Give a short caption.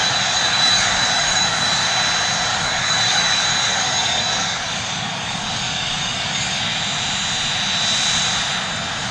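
Cessna 525 CitationJet's twin Williams FJ44 turbofan engines running at taxi power, a steady high whine over a rushing hiss.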